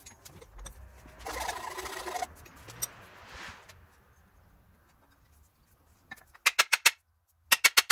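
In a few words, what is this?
file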